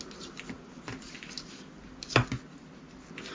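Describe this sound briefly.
Knitting needles clicking faintly and irregularly as stitches are worked.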